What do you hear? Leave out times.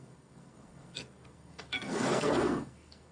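A rice scoop and a spoon scraping and clinking against a bowl and a plate as rice is served and eaten: scattered clicks.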